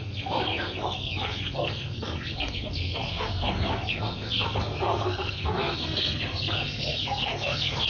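Chickens peeping: many quick, high, falling calls overlapping one another without pause, over a low steady hum.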